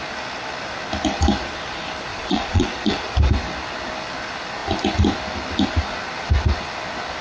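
Computer mouse and keyboard clicks: about fifteen short, sharp clicks in small irregular clusters, starting a little over half a second in.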